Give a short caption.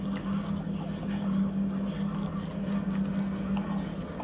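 A steady low hum, with faint scattered light clicks of chopsticks against takeout containers.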